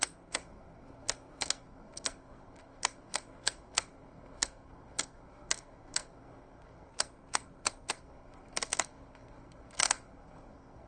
Sound effects > Objects / House appliances
COMCam-Blue Snowball Microphone, CU Fuji Instax Mini 9 Camera, Ratchet Dial Turn Nicholas Judy TDC
A Fuji Instax Mini 9 camera ratchet dial turning.